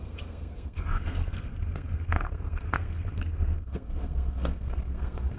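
Utility knife trimming the edge of a leather sheath: irregular short scrapes and clicks as the blade cuts through the leather, over a steady low hum.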